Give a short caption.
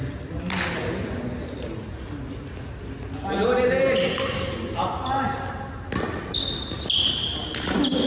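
Badminton doubles play in an echoing sports hall.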